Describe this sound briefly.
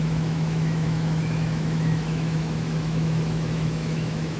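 Steady rushing of a waterfall and stream, with a constant low rumble under it and a few faint bird chirps now and then.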